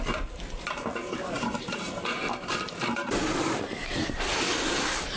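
Metal clinking and scraping as a samovar is worked with tongs and its chimney pipe is handled, followed by two stretches of steady hissing about halfway through and near the end.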